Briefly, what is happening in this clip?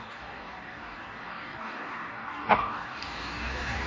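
Water running in a thin stream from a concrete biosand filter's outlet tube into a small plastic cup, growing steadily louder as the cup fills.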